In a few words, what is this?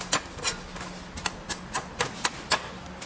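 cleaver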